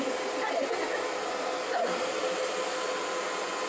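Hand-held hair dryer running steadily while blowing on a section of hair held on a round brush: a constant rush of air with a steady tone in it.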